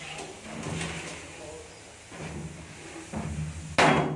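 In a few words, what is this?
bang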